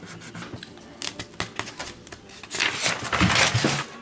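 A crayon scratching across paper in quick short strokes, then the paper sheet rustling louder for about a second near the end as it is handled.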